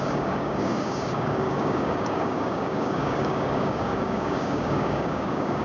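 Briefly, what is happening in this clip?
Steady, loud hum of a stationary InterCity 225 electric train's on-board equipment at the platform, under a train shed.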